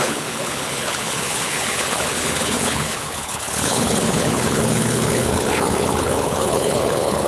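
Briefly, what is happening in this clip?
Engine of a mid-1960s Chevrolet full-size hardtop with twin exhausts, pulling away.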